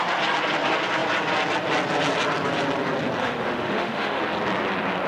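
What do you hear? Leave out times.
F-15 Eagle fighter's twin jet engines at high power as it pulls up and climbs, a loud steady jet noise with a crackle running through it.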